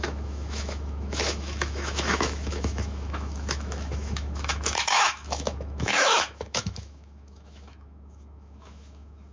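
Cardboard box and plastic wrapping being handled, then packing tape pulled off a handheld tape dispenser in two loud, short strips about five and six seconds in to seal the box, followed by faint handling.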